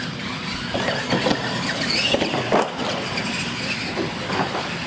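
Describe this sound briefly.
Radio-controlled monster trucks racing: the motors whine and rise and fall in pitch.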